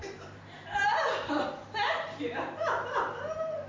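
A performer speaking in a live scene, with some chuckling laughter, over a steady low hum of the hall.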